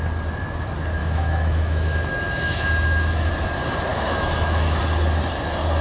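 Irkut MC-21-310 airliner taxiing on its Aviadvigatel PD-14 turbofan engines: a steady high whine over a low rumble, the whine fading near the end.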